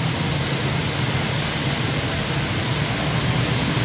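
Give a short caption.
Steady low drone of running machinery in a workshop, with a few faint metallic clicks as steel power-steering lines are handled.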